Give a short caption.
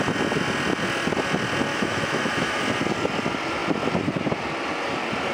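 Electric suburban train running past on the track and pulling away: a steady rolling noise of wheels and motors.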